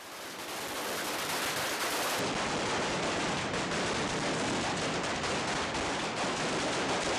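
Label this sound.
firecrackers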